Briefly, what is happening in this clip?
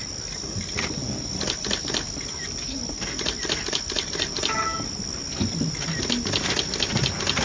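Forest ambience: a steady high-pitched insect drone.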